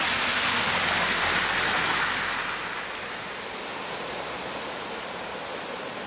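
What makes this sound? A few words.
river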